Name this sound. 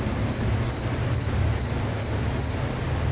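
cricket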